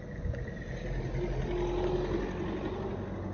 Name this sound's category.
Sound effects > Vehicles